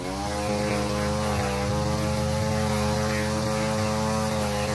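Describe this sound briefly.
Handheld petrol line trimmer running at high revs while edging the lawn along a concrete path, its engine note steady.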